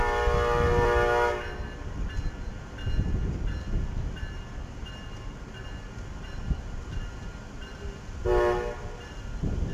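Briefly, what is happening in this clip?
Locomotive air horn sounding a chord of several notes.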